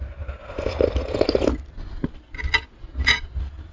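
Broth being slurped and gulped straight from a lifted soup bowl for about a second and a half, followed by a few short knocks of the bowl and utensils on the table.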